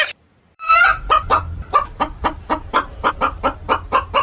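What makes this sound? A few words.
gull flock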